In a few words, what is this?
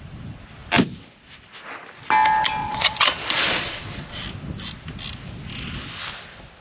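rifle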